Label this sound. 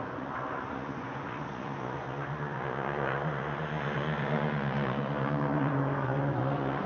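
aircraft engine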